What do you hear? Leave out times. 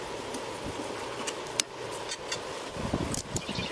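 Socket wrench clicks and metal clinks as a lawn tractor mower blade's nut is taken off the deck spindle and the blade lifted away.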